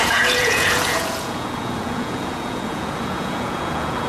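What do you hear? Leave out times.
Flour-coated chicken pieces deep-frying in hot oil, with steady bubbling and crackling.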